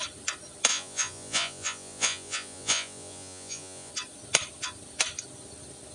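Hand tool tapping on metal at a Toyota Land Cruiser's front wheel hub: a run of sharp taps, about three a second, that stops about five seconds in.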